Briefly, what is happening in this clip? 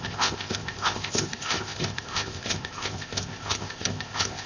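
1905 Crossley Bros. Type S horizontal stationary engine running.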